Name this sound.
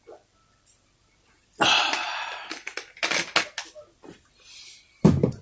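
breathing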